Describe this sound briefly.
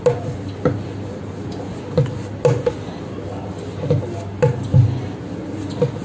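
A rolling pin knocking and clicking on a rolling board as a small ball of dough is rolled out flat.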